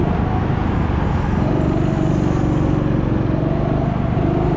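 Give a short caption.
Go-kart engine running hard, heard on board.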